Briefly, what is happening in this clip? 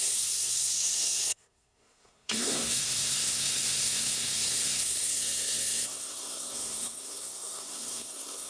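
Belt grinder running with an old steel file being ground against the belt: a steady hiss over the motor's hum.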